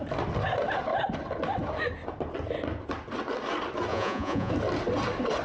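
A chocolate Labrador puppy pawing and shoving a clear plastic food bowl across a hardwood floor: the bowl scrapes and knocks against the boards in quick irregular clatters, with paws scuffling.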